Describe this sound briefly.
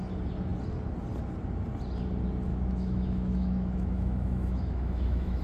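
Birds chirping again and again over a steady low rumble of city traffic.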